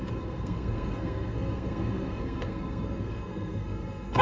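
Toyota 4Runner's 4.0 L V6 engine idling, heard from inside the cabin, then the car horn sounds once, briefly and loudly, near the end.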